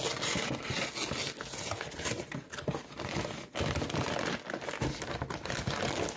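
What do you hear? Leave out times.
A cardboard frozen-food box being torn open and handled, with the plastic bag inside crinkling: irregular rustles and sharp crackles.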